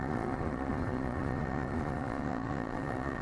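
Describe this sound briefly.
Metra bilevel commuter train rolling slowly away through the station's switches, its wheels running over the rails, with a steady drone of an idling diesel locomotive on the next track.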